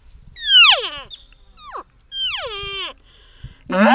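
Elk calls blown by mouth: two falling, whistling cow-elk mews on a hand-held cow call, about a second and two and a half seconds in, then near the end a bull elk bugle through a bugle tube, rising from a low grunt to a loud high whistle.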